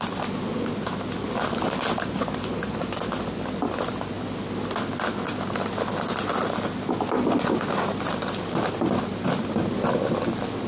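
Hands handling monofilament fishing line and small tackle on a table: faint, irregular crinkling and light clicks.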